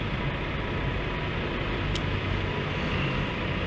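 Steady low rumble of a truck engine running close by, with a short click about two seconds in.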